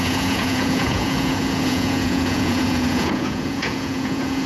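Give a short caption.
Komatsu PC200 long-arm excavator's diesel engine running at a steady working hum as the arm digs in a ditch.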